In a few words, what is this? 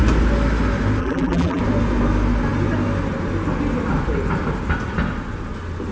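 vehicle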